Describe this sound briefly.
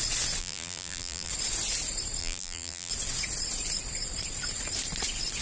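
Weeds and grass being pulled up by hand, with irregular short rustling and tearing crackles of the stems and roots coming free, over a steady high-pitched chorus of insects.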